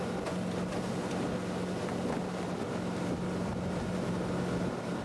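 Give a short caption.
Centurion Typhoon wakeboard boat's inboard engine running steadily at speed while towing a wakeboarder.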